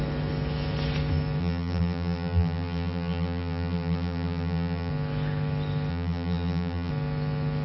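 Steady electrical mains hum from the sound system, with a faint background hiss and one small knock about two and a half seconds in.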